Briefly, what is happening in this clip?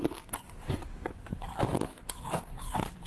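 Close-up crunching and chewing of frozen ice coated in dry buckwheat powder: dense, irregular crackling bites and chews.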